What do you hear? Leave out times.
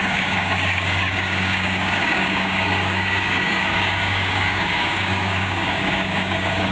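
Kubota DC-70 Plus combine harvester's diesel engine and threshing machinery running steadily with a slow, regular throb.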